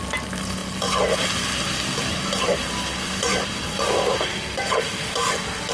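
Sliced onions dropped into hot oil in a karahi, sizzling as they begin to fry, louder from about a second in. A spatula stirs them, scraping and clicking against the pan several times.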